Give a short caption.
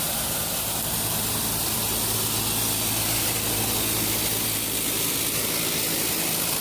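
Three York microchannel condensing units running for cooling.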